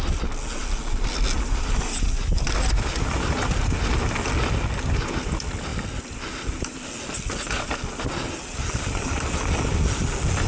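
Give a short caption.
Mountain bike riding fast down a rough dirt singletrack: tyres rolling over dirt, rocks and timber, with the bike rattling and knocking over bumps, under steady wind rumble on the handlebar camera's microphone.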